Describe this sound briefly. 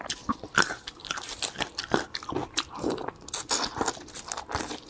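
Close-miked eating of raw marinated prawns: shells cracking and crunching, wet sucking at the meat, and chewing, in a dense irregular crackle that never stops for long.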